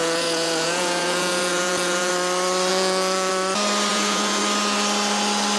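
Small handheld blower running steadily, blowing out an engine bay in place of compressed air. Its motor whine steps up slightly in pitch about a second in and again near four seconds.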